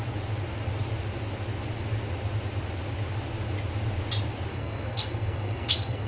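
Steady low mechanical hum, like a fan or motor running, with a few brief light clicks in the second half.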